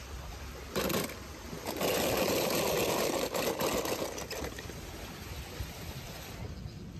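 Wind rumbling on an outdoor microphone, with handling noise: a short rustle about a second in, then a louder stretch of rustling and clicking clatter from about two to four and a half seconds in.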